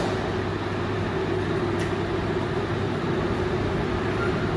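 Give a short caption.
Melt blown filter cartridge end cap welding machine running with a steady mechanical hum over factory noise.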